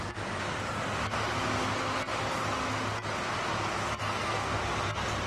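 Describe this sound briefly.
Large diesel engines of a Cat 775G off-highway haul truck and a Cat 988K wheel loader running together, a steady low engine drone as the truck pulls in under the loader's raised bucket.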